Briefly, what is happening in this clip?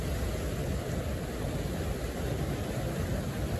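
River water rushing over a concrete check dam and churning into white water below: a loud, steady rush, deepest in the low end.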